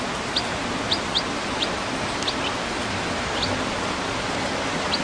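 Day-old chicks peeping: about eight short, high chirps scattered irregularly over a steady hiss.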